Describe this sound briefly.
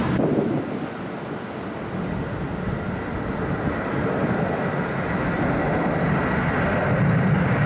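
Jet engines of twin-engine widebody airliners climbing out after takeoff. First a Boeing 777's engines, with a faint whine over the noise.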